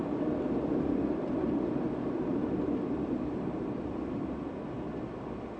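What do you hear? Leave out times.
Steady engine and road noise heard inside a moving car's cabin, with a faint steady whine.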